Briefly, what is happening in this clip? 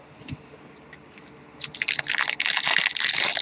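2020 Bowman baseball card packs being torn open by hand and the cards inside handled.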